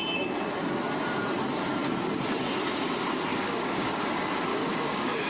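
A train or tram running on its rails with a steady, loud rumble, with brief faint high squeals near the start and again near the end.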